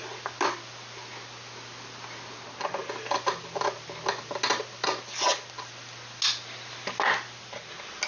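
Small chisel blade scraping and picking at old wood and glue along the edge of an antique writing slope: a run of short scratchy clicks, then one louder knock on the workbench near the end.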